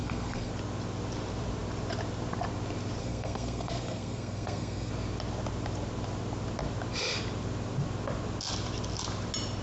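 A spatula scraping the last of the lye solution out of a plastic pitcher into a bowl of oils: scattered soft scrapes and taps over a faint steady hum.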